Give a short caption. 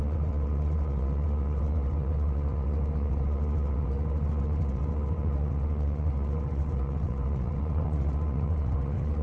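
Steady drone of a Class 158 diesel multiple unit running at speed, heard inside the carriage: the underfloor diesel engine's low hum, rumble of wheels on rail and a steady whine.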